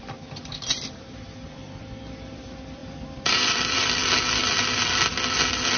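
Flux-core (Innershield) wire-feed welder arc welding steel: a few light metal clicks first. About three seconds in comes a steady crackling hiss of the arc, which cuts off sharply about three seconds later, a tack weld on the rock slider.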